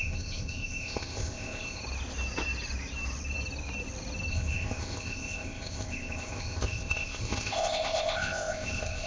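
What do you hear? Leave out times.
A ewe bleating in a few calls.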